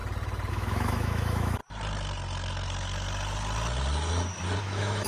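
Small electric motors and gear drives of homemade model tractors running under load: a steady pulsing hum that breaks off sharply about two seconds in, then a second motor whose pitch rises, with a clattering rattle near the end.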